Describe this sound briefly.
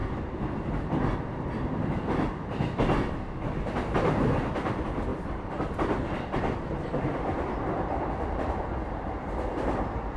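JR East E233 series 5000 subseries electric train running at speed, heard from inside the car.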